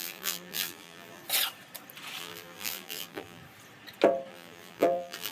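Mason's steel trowel scraping and spreading cement mortar on a brick course, with short scrapes and light taps, then two sharp ringing clinks of the trowel against brick about four and five seconds in.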